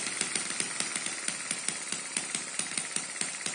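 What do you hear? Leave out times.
Eachine ET8 water-cooled four-stroke model engine running just after starting.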